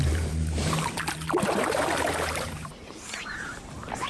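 Water splashing and sloshing as a large trout is let go from the hands into shallow water and kicks away. Then quieter outdoor ambience, with a bird chirping twice near the end.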